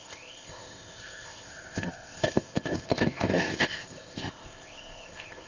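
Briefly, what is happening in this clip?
A spoon knocking and scraping in a wooden mortar as pounded chili paste is scooped out.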